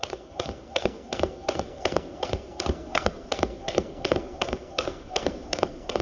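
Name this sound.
footsteps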